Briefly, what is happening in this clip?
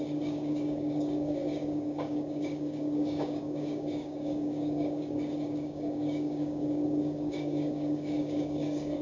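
A steady low hum under faint, indistinct room noise.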